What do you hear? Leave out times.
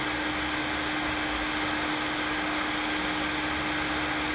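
Hot air rework station blowing steadily on a laptop motherboard to desolder a small component, an even rush of air over the hum of its blower fan.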